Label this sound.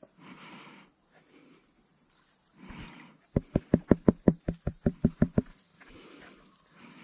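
knocking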